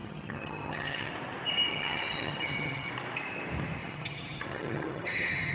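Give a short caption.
Table tennis rally: the ball clicks back and forth off paddles and table in a quick, irregular series of sharp hits, each with a short ringing ping, echoing in a large hall.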